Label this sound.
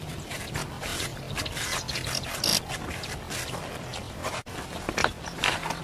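sponge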